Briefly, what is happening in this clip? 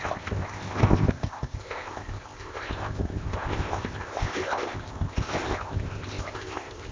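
Wind gusting over the microphone in uneven surges, with water lapping at the shore underneath.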